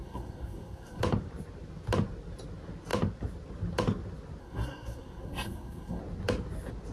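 A series of sharp light taps or knocks, five or so, roughly a second apart, with quiet in between.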